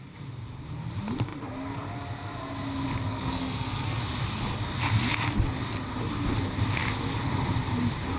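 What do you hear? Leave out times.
Kawasaki Jet Ski running hard with the throttle worked up and down, its engine pitch rising and falling over and over.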